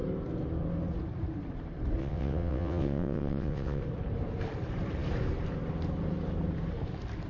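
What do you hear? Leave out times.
Outrigger fishing boat's engine running steadily at low speed.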